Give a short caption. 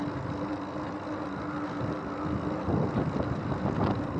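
Bicycle riding along a path, recorded from a handlebar-mounted camera: continuous rolling rumble with wind on the microphone and a steady hum.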